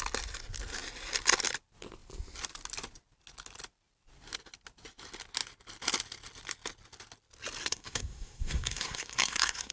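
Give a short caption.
Paper and plastic bags crinkling and tearing as scissors cut them open over a graft, in irregular rustles and snips.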